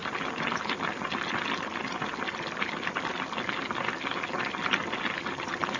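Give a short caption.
Food sizzling and bubbling in a hot pan: a dense, steady crackle.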